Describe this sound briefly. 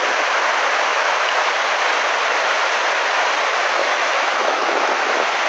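Muddy flash-flood torrent rushing past in a steady, unbroken wash of water noise.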